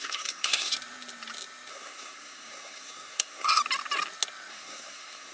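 Bone folder drawn along the grooves of a scoring board, scoring a three-layer sandwich of pattern paper and Tyvek: short scratchy scraping strokes with paper handling, and a briefly squeaky scrape about three and a half seconds in.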